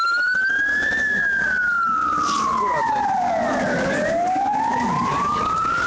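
Emergency vehicle siren in a slow wail: its pitch climbs for about a second and a half, sinks slowly for nearly three seconds, then climbs again near the end.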